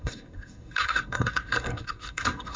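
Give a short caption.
Plastic parts of a Bandai snap-fit model kit being handled and pressed together. There are scattered sharp clicks.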